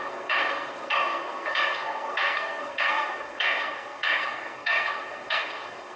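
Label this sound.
ticking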